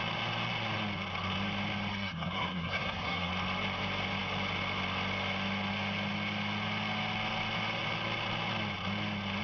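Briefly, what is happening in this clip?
Quarter midget race car engine running at steady high revs at full race speed, heard from on board with wind rushing past.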